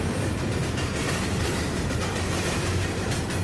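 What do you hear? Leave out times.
A train of empty rock hopper cars rolling past close by: a steady rumble of steel wheels on rail, with a constant clatter of wheels striking the rail joints and diamond crossings.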